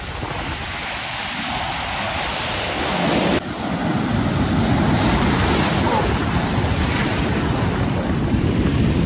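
Heavy storm surf breaking, with churning foam and surging water rushing up the beach, and wind buffeting the microphone. The rush grows louder, with a sudden shift about three seconds in.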